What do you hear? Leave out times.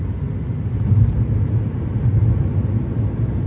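Steady road noise inside a moving car's cabin: a low, even rumble of tyres on wet pavement and engine hum.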